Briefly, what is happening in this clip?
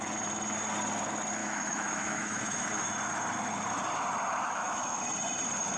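IAR 330 Puma twin-turbine helicopter flying past: a steady high turbine whine over the broad rush of its rotor and engines.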